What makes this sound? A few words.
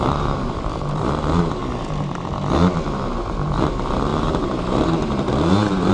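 model airplane engine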